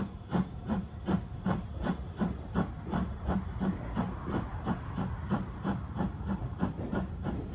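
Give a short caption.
BR Standard Class 5 4-6-0 steam locomotive pulling away from a station with its train.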